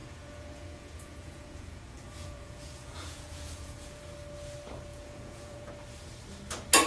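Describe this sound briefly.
Steady low hum of a Dover hydraulic elevator car and its machinery, heard from inside the car.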